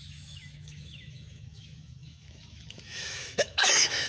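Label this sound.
sneeze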